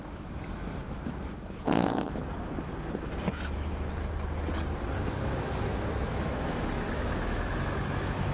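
Street traffic noise with a low steady rumble. A loud, sudden burst of noise comes about one and a half seconds in, and another near the end.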